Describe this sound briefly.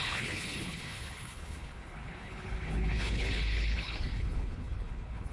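Ride noise aboard a tourist road train: the towing vehicle's engine runs and the carriages roll along.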